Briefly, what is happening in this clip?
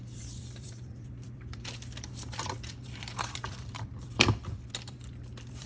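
A plastic laminating sheet being handled and cut to size: irregular crinkling rustles with sharp clicks.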